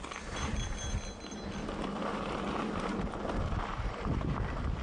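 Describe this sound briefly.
A 2020 Trek Fuel EX 5 full-suspension mountain bike ridden over a dirt trail: an uneven rush of tyre noise and rattling over bumps.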